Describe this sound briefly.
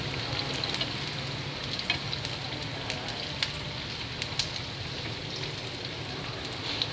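Hot oil sizzling steadily as wontons and a breaded chicken piece deep-fry in a small pan, with scattered crackling pops.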